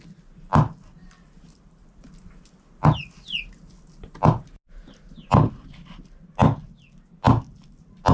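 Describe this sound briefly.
Chopping with a heavy blade.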